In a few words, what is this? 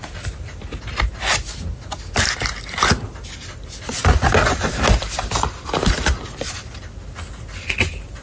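card packaging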